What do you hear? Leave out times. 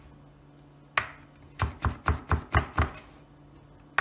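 Kitchen knife chopping a carrot into sticks on a plastic cutting board: quick runs of sharp knocks, several strokes at a time, with short pauses between runs.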